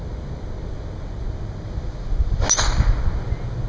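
Golf driver striking a teed golf ball: a single sharp crack about two and a half seconds in, with a brief ring after it.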